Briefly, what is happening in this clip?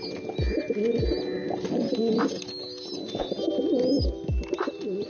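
Domestic pigeons cooing in two bouts.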